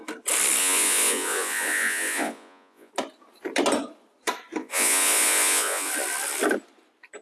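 Power ratchet running in two steady spells of about two seconds each, with a few short clicks between them, as it drives in the brake caliper bracket bolts.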